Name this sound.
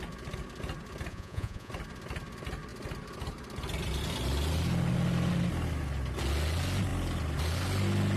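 tractor engine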